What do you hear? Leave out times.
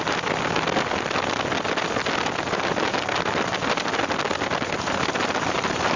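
Steady rushing wind and road noise from a touring motorcycle travelling at highway speed, with the bike's engine humming faintly and evenly underneath.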